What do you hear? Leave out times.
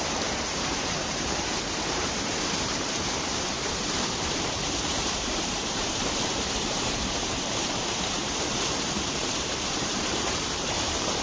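Waterfall.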